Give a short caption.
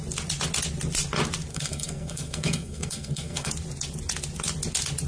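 Fire crackling.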